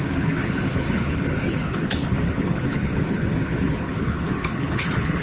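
Steady low rumbling hum of background machinery, with a few light clicks about two seconds in and again near the end.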